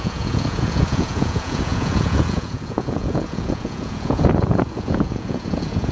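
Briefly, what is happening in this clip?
Bucket truck's engine running at idle to power the aerial boom's hydraulics, with uneven gusting rumble from wind on the microphone.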